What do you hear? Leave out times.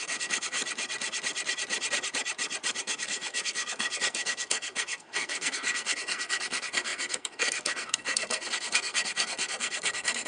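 Coping saw cutting a walnut block.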